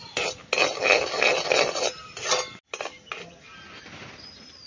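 Perforated metal skimmer stirring and scraping sugar and a little water in a cast-iron kadai, clinking against the pan for about the first three seconds, then going much quieter.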